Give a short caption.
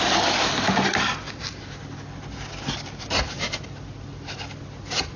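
Cardboard box being opened by gloved hands: flaps and sleeve scraping and rubbing, with small taps and clicks.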